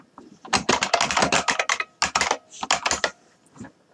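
Typing on a computer keyboard: a quick run of keystrokes starting under a second in, with a brief break midway.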